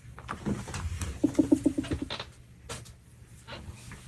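A bird's low, quickly pulsed cooing call, about nine short notes lasting under a second, heard about one and a half seconds in. A few light taps come around it.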